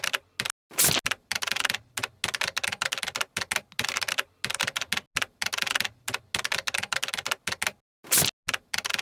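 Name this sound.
keyboard typing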